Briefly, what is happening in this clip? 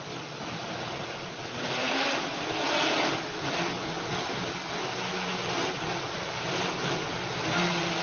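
Corded electric drill running steadily, boring into the sheet-steel door pillar of a 1929 Ford Model A body.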